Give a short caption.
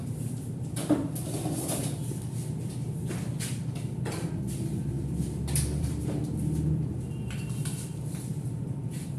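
Rubber mallet tapping a ceramic wall tile into its bed of tile adhesive.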